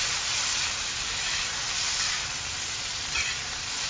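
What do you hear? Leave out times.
Tomato wedges and chopped onion sizzling in oil in a stainless steel wok, a steady hiss.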